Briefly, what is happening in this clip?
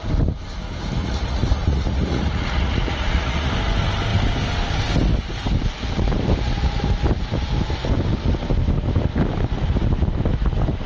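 Vehicle running along a road, heard from inside: a steady low rumble of engine and road noise with wind buffeting the microphone in irregular gusts.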